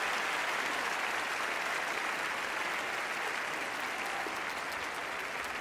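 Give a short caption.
Theatre audience applauding: steady clapping that slowly fades.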